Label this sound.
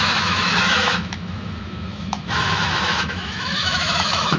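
RC car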